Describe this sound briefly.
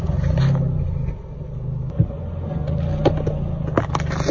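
A car's engine running at low speed while its tyre slowly rolls over and crushes objects on asphalt.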